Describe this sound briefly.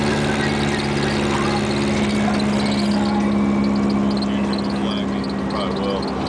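The engine of a custom VW Super Beetle rat rod drones steadily under way, heard from inside the car over road noise. Its pitch holds for long stretches.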